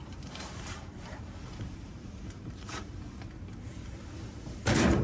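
A locker door shutting with a single loud bang about four and a half seconds in, after a few small clicks and rustles.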